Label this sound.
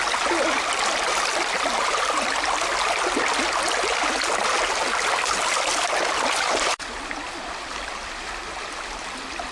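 river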